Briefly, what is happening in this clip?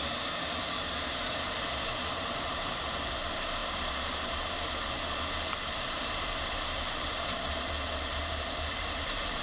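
MiG-15 jet engine running with a loud rush and a high turbine whine. The whine holds steady.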